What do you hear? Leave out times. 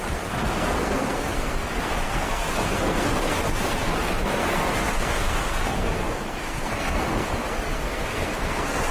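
Waves breaking and washing over jetty rocks, a steady rushing surf, with wind buffeting the microphone.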